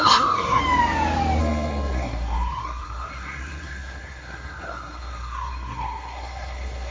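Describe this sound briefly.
Fire truck siren on a slow wail.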